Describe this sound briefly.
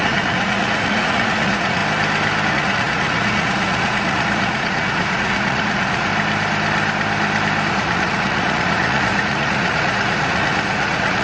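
Caterpillar 3116 six-cylinder diesel engine of a 1994 Chevrolet Kodiak rollback truck idling steadily.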